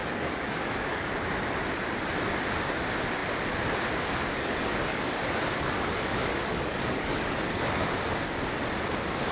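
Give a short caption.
Onboard sound of an FPV model plane: its propeller motor whines at a steady pitch, dips slightly and rises again with the throttle.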